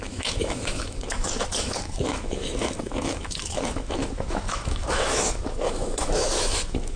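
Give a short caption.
Close-up, wet chewing and crunching of a person eating by hand: mouthfuls of basmati rice with mutton keema and liver curry, and bites of raw cucumber, with many short mouth clicks.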